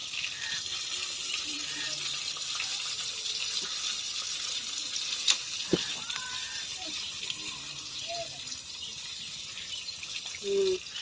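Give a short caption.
Tomato, garlic and cumin masala sizzling in a pot over a wood fire.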